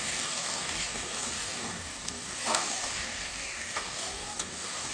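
Chicken pieces sizzling in spiced oil in a large aluminium karahi while the masala is sautéed down, stirred with a metal spatula. A steady frying hiss runs throughout, broken by a few sharp scrapes and knocks of the spatula against the pan, the loudest just under three seconds in.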